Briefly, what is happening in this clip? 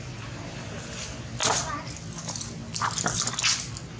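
Scattered sharp crackles and clicks of a thin plastic water bottle being handled and bitten by a young macaque.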